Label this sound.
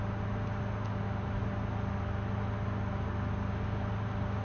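engine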